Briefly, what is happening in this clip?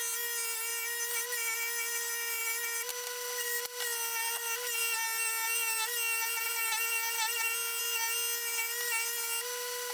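Bench-mounted electric motor spinning a small arbor-mounted wheel, with a steady whine over a hiss of metal being worked on the wheel. The hatchet's cast aluminium handle and steel head are held against the wheel.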